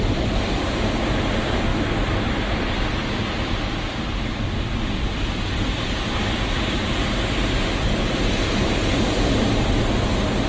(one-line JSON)
{"title": "atlantic ocean, cabo de finisterre, galicia, spain", "date": "2002-10-20 12:00:00", "description": "sound of the atlantic ocean, solitude bay at cabo de finisterre, which was assumed to be the most western place of the world. wikipedia knows:\nIn the area there are many pre-Christian beliefs and sacred locations. There was an Altar Soli on Cape Finisterre, where the Celts engaged in sun worship and assorted rituals.\nGreco-Roman historians called the local residents of Cape Finisterre the Nerios. Monte Facho was the place were the Celtic Nerios from Duio carried out their offerings and rites in honor of the sun. Monte Facho is the site of current archaeological investigations and there is evidence of habitation on Monte Facho circa 1000 BCE. There is a Roman Road to the top of Monte Facho and the remnants of ancient structures on the mountain.\nrecording made end october 2002, few days before the oil tanker prestige crashed 10 miles offshore from this point, causing a huge ecologic disaster in the whole nothern spain.", "latitude": "42.91", "longitude": "-9.27", "altitude": "1", "timezone": "Europe/Madrid"}